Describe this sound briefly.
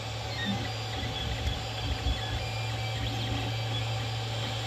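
Creality Ender 3 3D printer running a print: its stepper motors whine in short tones that keep changing pitch as the print head moves back and forth, over a steady hum.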